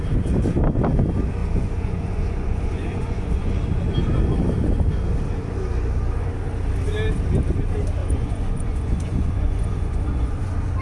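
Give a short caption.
Steady low drone of a ferry's engines on the open deck, with wind on the microphone.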